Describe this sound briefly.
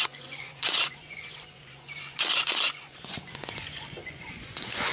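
Lions squabbling over a buffalo calf kill.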